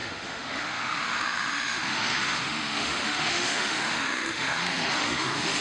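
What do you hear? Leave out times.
Several motocross dirt bikes racing on a dirt track, their engines revving hard and changing pitch as riders accelerate and shift, swelling louder as the bikes pass close.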